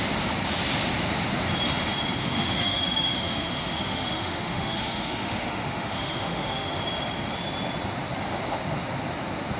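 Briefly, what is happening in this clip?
Freight train of hopper wagons rolling past close by, a loud steady rush of wheels on rail.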